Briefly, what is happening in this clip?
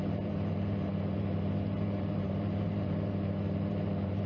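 Light aircraft's engine and propeller droning steadily in flight, heard inside the cockpit.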